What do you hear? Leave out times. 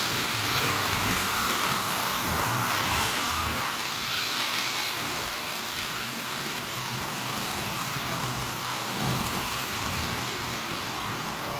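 Postwar Lionel 221 O-gauge toy steam locomotive running on three-rail track.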